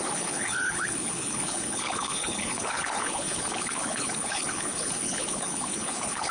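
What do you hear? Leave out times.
Bird ambience: scattered chirps and short rising whistles over a steady high-pitched insect drone.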